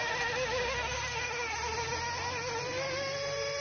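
Radio-controlled model pickup truck pulling a weighted sled, its motor running under load with a high-pitched buzzing whine that wavers slightly in pitch and cuts off suddenly at the end.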